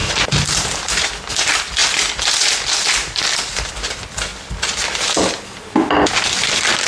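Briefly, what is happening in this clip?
Parchment paper rustling and crinkling as it is handled over rolled tart dough, coming and going irregularly.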